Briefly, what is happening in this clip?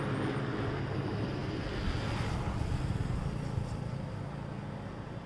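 A motor vehicle engine running with a steady low hum over a rushing noise, slowly fading away.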